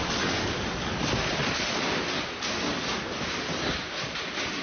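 Typhoon-force wind roaring in gusts and buffeting the microphone, rising and falling in strength with a few sharp crackles mixed in.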